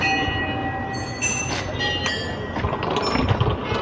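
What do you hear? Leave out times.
A row of metal Buddhist prayer wheels spun by hand one after another: the drums knock and rumble as they turn, and small bells ring again and again, several pitches overlapping.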